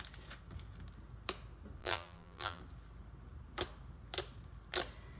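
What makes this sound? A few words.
slime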